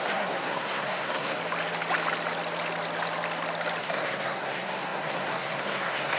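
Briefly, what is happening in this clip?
Steady rush and wash of water along the hull of a moving boat, over a steady low hum from the boat's engine.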